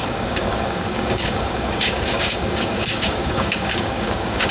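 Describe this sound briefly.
Clear plastic bag of garlic knots crinkling and rustling as it is handled close to the microphone, in short irregular crackles over a steady low hiss.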